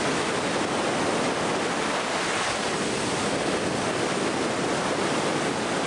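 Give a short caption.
Ocean surf breaking and washing around the shallows.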